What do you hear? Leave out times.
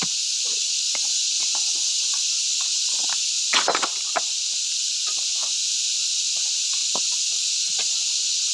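Scattered sharp knocks and clinks of broken stone chunks and boots on loose rock rubble, at irregular intervals, over a steady high-pitched insect drone.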